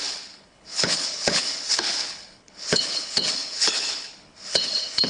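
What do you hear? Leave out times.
Rhythmic knocking and clinking in four phrases of three sharp strikes. Each phrase comes with a hissing rattle that swells and fades, and the later strikes leave a short high ringing clink.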